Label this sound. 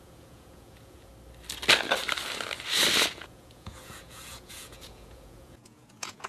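paper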